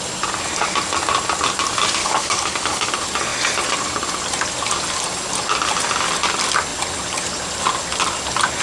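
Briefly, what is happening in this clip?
Belgian Tervuren shepherd dogs licking quark out of plastic bowls: faint, wet smacking with many small irregular clicks.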